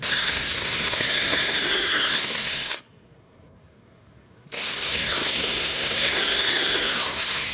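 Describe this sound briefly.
Cordless drill running in long loud stretches, boring holes into pallet-wood boards with a twist bit. In the last two runs its whine dips and recovers as the bit bites into the wood.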